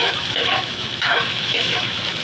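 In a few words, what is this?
frying food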